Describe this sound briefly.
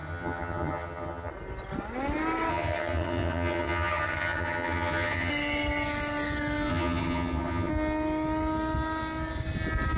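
Electric motor and three-blade propeller of a 1/3-scale RC ultralight droning in flight.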